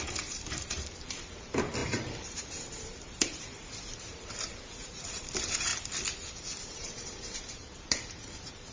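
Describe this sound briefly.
Dry biscuits being snapped into pieces by hand and pressed into a cling-film-lined glass bowl: faint, scattered snaps, crackles and rustles.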